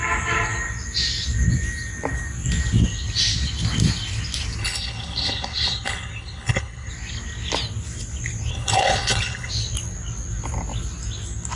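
Birds chirping over a steady high insect whine, with one loud, sharp sudden sound about eight and a half seconds in.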